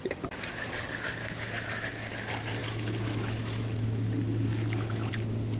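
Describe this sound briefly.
A few sharp knocks and clicks.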